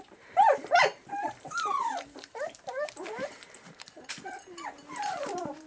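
Three-week-old Labrador-mix puppies whimpering and squeaking in many short cries that rise and fall in pitch, loudest about half a second in. Light clicks and rattles of kibble in a steel food bowl sound among the cries.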